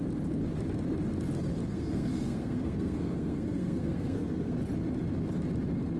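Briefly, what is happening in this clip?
Boeing 767 cabin noise at takeoff thrust, heard from a window seat over the wing: a loud, steady low rumble of the jet engines and airflow through the takeoff roll and lift-off.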